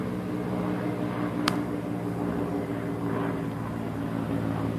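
Steady drone of propeller airplane engines overhead, with a single sharp click about one and a half seconds in.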